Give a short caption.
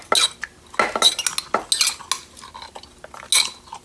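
Glass jar of pepperoncini clinking and tapping as the peppers are worked out of it and dropped into a slow cooker: a string of short, sharp, irregular clinks with brief pauses between them.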